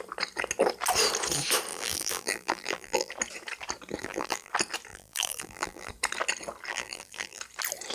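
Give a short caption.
Close-miked chewing of chewy rice cakes in cream sauce.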